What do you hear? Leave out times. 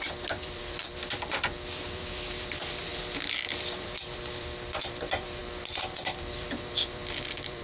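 Irregular clicks and light metallic taps, with a few short scrapes, as a small square hard maple blank is handled and seated between a wood lathe's chuck jaws and tail center, the lathe not running.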